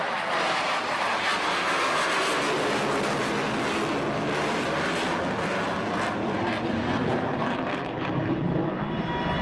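Fixed-wing aircraft engine noise at an air display: a loud, steady rushing roar.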